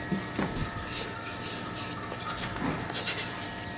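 Windshield washer fluid leaking under the hood of a BMW E36, trickling and hissing in irregular spurts with a few small clicks as the hoses are handled, over a faint steady whine. The fluid is escaping from the washer plumbing instead of reaching the windshield.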